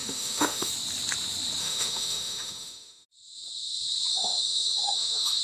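Steady high-pitched insect chirring in the outdoor background, with scattered light clicks and rustles from plant stems and leaves being handled in the first half. The whole soundtrack fades out briefly about three seconds in and fades back to the same insect chirring.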